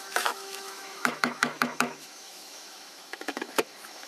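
A wooden spoon knocked against the rim of a stone-coated cooking pot: a couple of light taps, then five quick knocks about a second in, each ringing briefly. Near the end a glass lid clatters with a few small clicks as it is set on the pot.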